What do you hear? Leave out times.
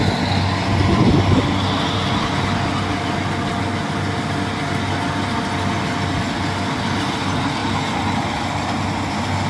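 Kubota rice combine harvester running steadily as it cuts ripe rice: a continuous engine hum with a steady whine from the working machinery above it.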